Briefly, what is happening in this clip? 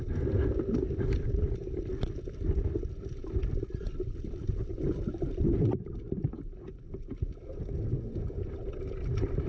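Muffled rushing water and movement picked up by a camera underwater, with scattered clicks and knocks.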